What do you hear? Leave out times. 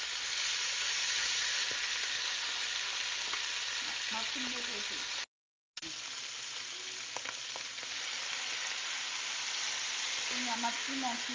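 Boiled chicken pieces sizzling as they fry in hot oil and butter in a large metal pot.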